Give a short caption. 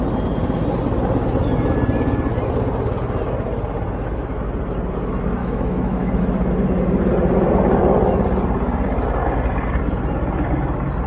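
Steady drone of a nearby AgustaWestland AW101 search-and-rescue helicopter's rotors and turbines, a low thrum that swells a little late on.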